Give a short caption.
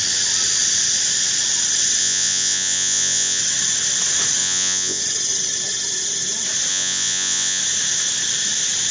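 Steady high-pitched drone of a forest insect chorus, unbroken throughout.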